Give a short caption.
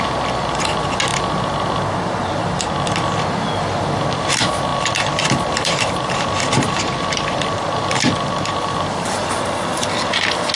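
Small metal clock-kit parts being handled and fitted by hand: scattered light clicks and taps as the brass washer, nut and metal hands go onto the clock movement's shaft, over a faint steady hum.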